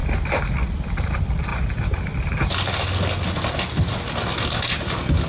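Small plastic Num Noms toy being handled and fiddled with in the hands: faint scattered clicks and light rustling, with two soft knocks in the last two seconds.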